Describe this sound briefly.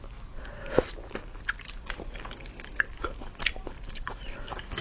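Close-up mouth and hand sounds of eating boiled crayfish: shells cracking and crackling as they are pulled apart by hand, mixed with chewing and wet mouth clicks.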